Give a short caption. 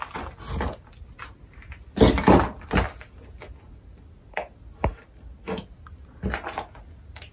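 Footsteps crunching and scuffing on a gritty, debris-strewn basement floor, irregular and fairly quiet.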